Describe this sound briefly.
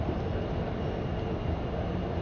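Steady low rumble of outdoor background noise.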